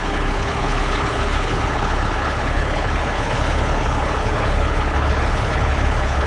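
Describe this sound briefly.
Heavy rotator tow truck's diesel engine running steadily while its boom holds a load.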